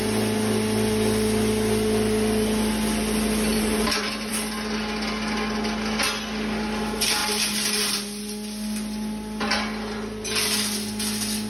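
Glass grinding machine, belt-driven by an electric motor, running with a steady hum, broken by several sharp cracks and short stretches of harsh grinding noise as pieces are fed in and crushed.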